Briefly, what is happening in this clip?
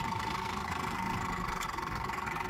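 1960 Johnson QD-21 10 hp two-cylinder two-stroke outboard running.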